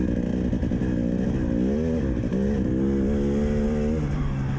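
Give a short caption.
Off-road dirt bike engine being ridden, its pitch climbing and falling again and again with throttle and gear changes, with a couple of brief drops in level along the way.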